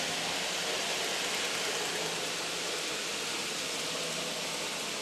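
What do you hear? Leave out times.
Steady hiss with the faint running of an N gauge model steam locomotive and coaches going along the track.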